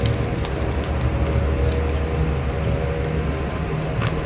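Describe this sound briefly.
Crispy skin of deep-fried chicken crackling and tearing as the pieces are pulled apart by hand, in scattered small crackles and clicks over a steady low hum.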